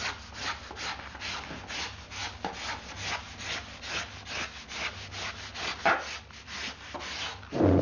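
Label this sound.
hand tool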